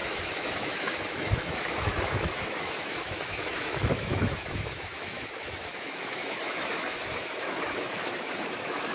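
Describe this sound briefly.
Heavy rain falling steadily, a dense even hiss of downpour.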